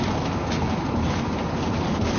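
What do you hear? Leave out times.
Cabin noise inside a Ford shuttle bus: engine and road rumble with rattles and bumps while it drives.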